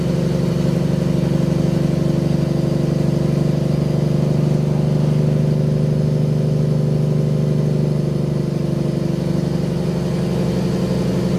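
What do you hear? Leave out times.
Peterbilt 379 semi truck's Caterpillar diesel engine running steadily under way.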